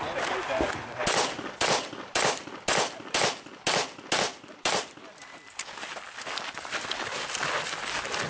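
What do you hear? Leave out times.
Gen 3 Glock 34 9mm pistol fired over and over through a practical-shooting stage: quick pairs and runs of shots, with short gaps between groups.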